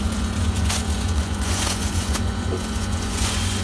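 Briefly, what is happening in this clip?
Clear plastic packaging crinkling in irregular bursts as a folded dupatta is pulled out of its packet and the plastic is handled, over a steady low hum.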